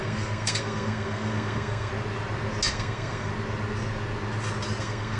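A steady low machine hum, with two brief light clicks about a half and two and a half seconds in from a small screwdriver picking at the brass tone holes of a tenor saxophone body.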